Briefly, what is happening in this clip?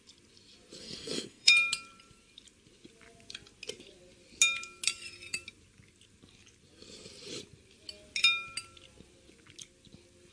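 Metal spoon clinking and scraping against a ceramic bowl as spicy seblak broth is scooped up.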